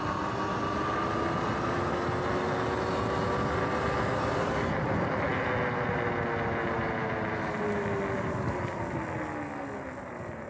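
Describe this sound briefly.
Sur-Ron X electric dirt bike's motor whining under way, over wind and tyre noise.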